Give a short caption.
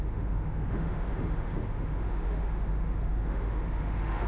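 Volkswagen T5 van's 2.0 TDI four-cylinder diesel engine and road noise while driving.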